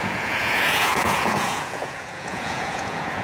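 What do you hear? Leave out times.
Road traffic crossing a highway bridge: swells of tyre and engine noise as cars go by, with several sharp knocks as car tyres hit the deck's expansion joint.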